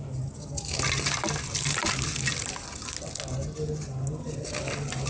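Soft, dry dirt blocks being crushed and crumbled by hand: a dense crackling and crunching starts about half a second in, with two sharp snaps near the middle, then lighter crumbling.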